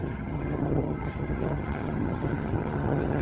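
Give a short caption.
Jet airliner flying overhead, its engines giving a steady rumble.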